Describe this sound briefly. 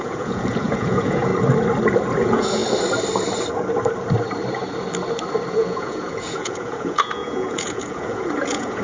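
Underwater sound of scuba breathing through a regulator.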